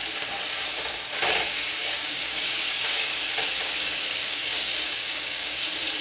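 Ribeye steaks sizzling as they sear in a frying pan over high heat, with a few scrapes and clicks of metal tongs against the pan as the steaks are turned over.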